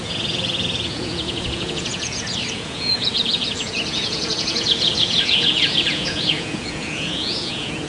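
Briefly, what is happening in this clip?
Birds singing in the trees.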